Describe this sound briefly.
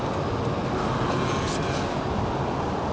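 An HGV's diesel engine running steadily at low speed, heard from inside the cab as a constant hum with road and cab noise.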